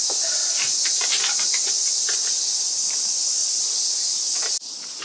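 A steady, dense high-pitched buzz of cicadas, with a few brief chirps and clicks over it. Near the end the buzz cuts off abruptly and gives way to a quieter outdoor background.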